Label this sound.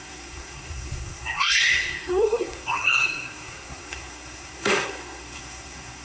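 monkey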